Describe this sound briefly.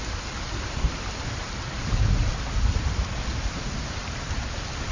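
Heavy rain falling steadily, a dense even hiss of rain on surfaces.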